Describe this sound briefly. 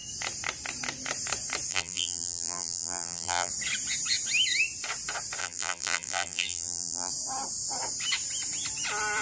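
Javan myna singing: a fast chattering run of short clicking and rasping notes, broken by occasional rising and falling whistles, over a steady high-pitched hum.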